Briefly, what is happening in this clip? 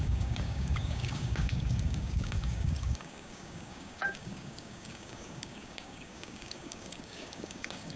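Rice being rinsed by hand in a pot of water, with small clicks and splashes.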